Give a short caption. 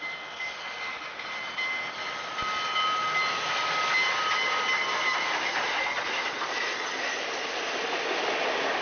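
Southern Pacific 4449, a GS-4 4-8-4 steam locomotive, approaching and running past, growing steadily louder.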